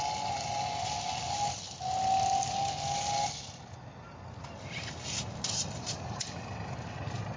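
Radio-controlled drift car running with a steady high whine that breaks off briefly, comes back a little lower and stops about three and a half seconds in. A few sharp clicks and rattles follow.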